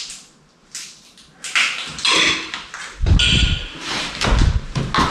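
Footsteps crunching and scuffing on a gritty, debris-strewn tiled floor: short clicks and scrapes with heavier heel thuds, roughly one step a second, starting about one and a half seconds in.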